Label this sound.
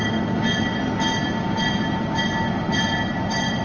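locomotive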